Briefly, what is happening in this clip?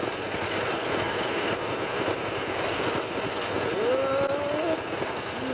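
Steady running noise of a diesel engine.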